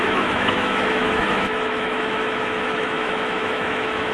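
Steady electrical hum over a hiss from an induction heater's work coil and power supply. A lower layer of the hum drops out about two seconds in.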